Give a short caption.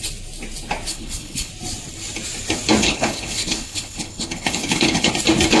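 Half an onion on a fork rubbed in repeated strokes across a warm, oiled iron tawa: an uneven scraping with many small ticks. This greases the griddle so the dosa will not stick.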